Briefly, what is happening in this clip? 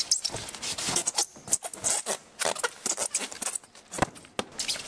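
Crushed ice and a styrofoam box handled by hand, with many short clicks and scrapes.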